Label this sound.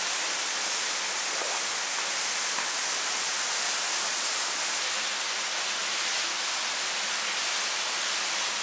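running water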